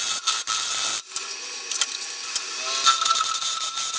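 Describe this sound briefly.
A hand-held turning tool cutting the face of a wooden disc spinning on a lathe: a continuous hissing scrape, with a steady high whine from the lathe.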